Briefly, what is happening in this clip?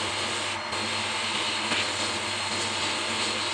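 Sandblaster's blast gun spraying abrasive media onto rusty steel inside a blast cabinet: a steady hiss of compressed air and grit, with a steady low hum underneath and a few faint clicks.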